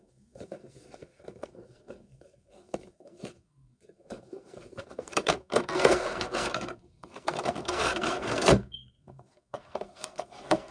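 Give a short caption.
Cardboard figure box handled and opened by hand: the box and its flaps rub and scrape in short bouts, with a couple of sharp clicks.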